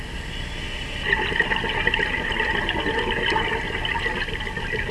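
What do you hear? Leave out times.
Muffled underwater bubbling and hiss of scuba breathing, heard through the action camera's waterproof housing.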